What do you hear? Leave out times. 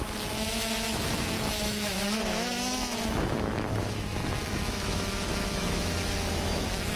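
DJI Phantom 2 quadcopter's brushless electric motors and propellers buzzing close up, heard from the camera on the aircraft itself. The pitch keeps wavering up and down as the motors speed up and slow down to steer the drone.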